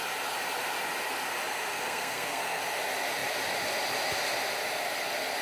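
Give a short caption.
Ovente hand-held hair dryer running steadily, a continuous rush of blown air, its tone shifting slightly a few times.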